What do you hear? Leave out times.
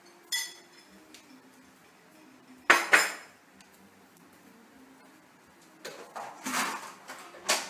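Hard objects clattering and clinking in short bursts.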